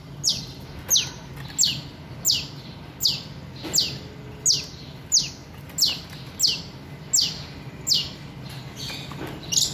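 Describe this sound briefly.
Long-tailed shrike (cendet) calling over and over.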